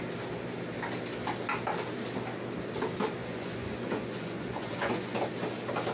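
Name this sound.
kitchen utensils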